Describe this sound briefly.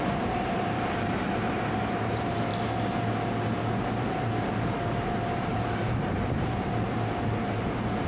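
Sotetsu New 7000 series electric train standing at the platform with a steady equipment hum.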